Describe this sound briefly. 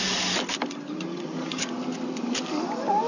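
Cordless drill with a twist bit boring a hole through a metal engine cover plate clamped in a vice.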